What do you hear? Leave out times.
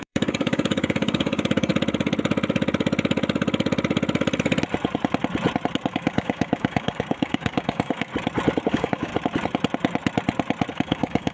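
Small outrigger fishing boat's motor running steadily under way.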